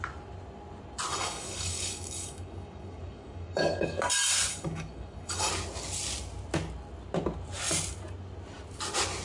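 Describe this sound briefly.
Raw rice being scooped from a plastic storage bin with a measuring cup and poured into a pot: several rattling, hissing pours of grains, with sharp clinks of the cup against the pot.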